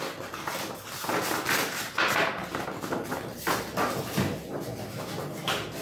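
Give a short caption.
Stiff paper rustling and crackling as it is handled, flexed and folded, with irregular crinkles and a few sharper crackles.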